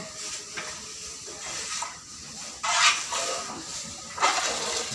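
Milk squirting from a cow's teats as it is milked by hand: a short hissing spurt with each squeeze. The loudest spurts come about three seconds in and again about a second and a half later.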